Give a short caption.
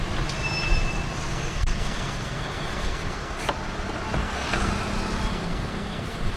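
Roadside traffic noise: a steady rumble and hiss of passing vehicles.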